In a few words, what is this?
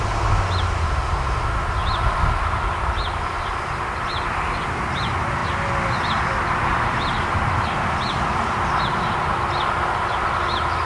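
engine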